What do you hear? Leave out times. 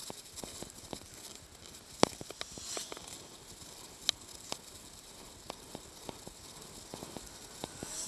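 A bicycle-mounted camera rattling on the ride: irregular clicks and knocks over a faint steady hiss.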